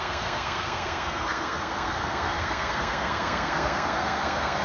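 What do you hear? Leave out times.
Busy highway traffic: semi-trucks and cars passing at speed, a steady tyre roar with the low drone of diesel truck engines.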